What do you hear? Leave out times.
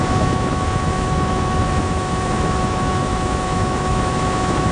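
Electric motor and propeller of an RC plane running at a steady pitch, heard through the onboard camera's mic with heavy wind rush.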